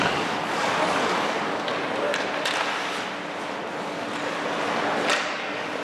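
Ice hockey game in an arena: a steady din of skates on ice and crowd murmur, with a few sharp clacks of sticks and puck. A steady high whistle blows near the end, the referee stopping play.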